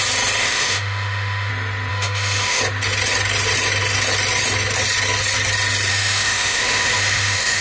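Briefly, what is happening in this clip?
HAIS wood lathe's motor humming steadily while a hand-held gouge cuts the spinning wood spindle, a rough hiss of shavings that breaks off and starts again several times as the tool is lifted from the work.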